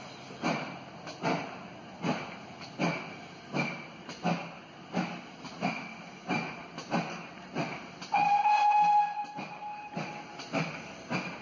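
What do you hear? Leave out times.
Great Western Railway Hall-class 4-6-0 steam locomotive working a train.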